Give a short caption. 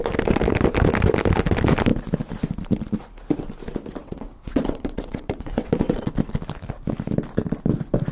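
Fast, irregular fingernail tapping and scratching on a string of objects, first a card-game box.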